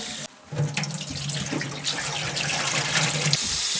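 Kitchen tap running water into a steel bowl of chicken pieces being rinsed by hand: a steady splashing rush. It breaks off briefly about half a second in, and a steady low hum runs under it for about three seconds.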